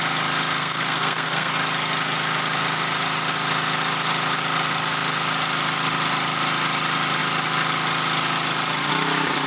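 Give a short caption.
Power washer running steadily, its motor hum under the hiss of the water spray on a wide fan setting.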